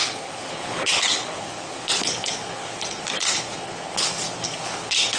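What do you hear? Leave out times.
A Yorkshire terrier's claws clicking and scrabbling on a tiled floor as it dashes about, in irregular short clicks and scuffs, several close together at times.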